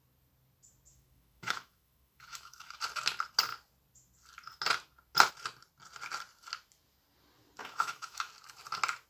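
Small parts clicking and scraping as fingers rummage through a small bowl, in short bouts with a few sharp clicks.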